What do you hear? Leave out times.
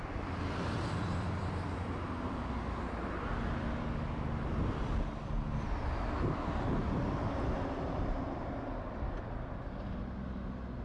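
Road traffic passing close by: cars and heavy diesel trucks with their tyre noise.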